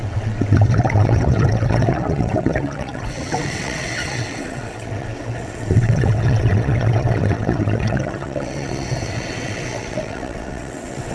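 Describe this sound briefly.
A scuba diver breathing through a regulator underwater, heard on the diver's own camera.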